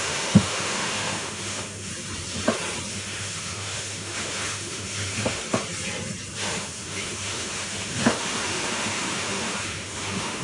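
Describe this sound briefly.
Steady hissing kitchen background with scattered sharp knocks of a knife striking a plastic cutting board as green apples are cut.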